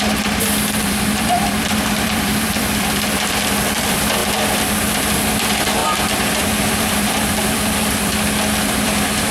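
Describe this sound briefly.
Concrete mixer truck running steadily with a low hum while it discharges concrete down its chute, with scattered short scrapes and knocks from the work around it.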